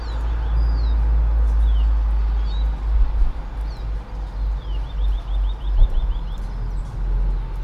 all the mornings of the ... - feb 17 2013 sun
17 February 2013, 09:08